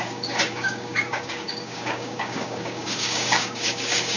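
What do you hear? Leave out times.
Paper plan cut-outs being slid and shuffled across a foam board sheet.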